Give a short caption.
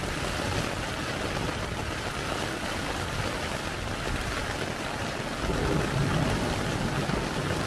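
Heavy rain falling steadily on a tent, a constant dense hiss, with low rolls of thunder rumbling several times.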